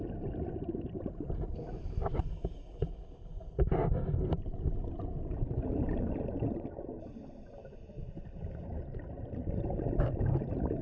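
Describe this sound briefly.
Scuba diving underwater, heard through a camera housing: a muffled rush and gurgle of the diver's regulator breathing and exhaled bubbles, swelling and easing in waves.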